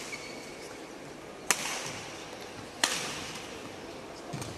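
Badminton rackets striking a shuttlecock during a rally: three sharp cracks about one and a half seconds apart, each ringing briefly in the hall, with a dull thud near the end.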